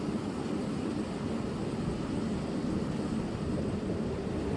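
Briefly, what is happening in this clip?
Narrow-gauge passenger train running along the track, heard from an open carriage window, with the wheels clattering over the rails.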